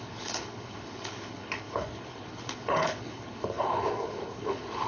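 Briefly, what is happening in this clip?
A cat batting at a string toy on a tile floor: scattered light taps and scrapes of paws and claws.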